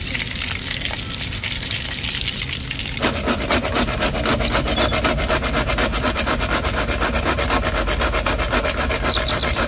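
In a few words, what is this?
food chopper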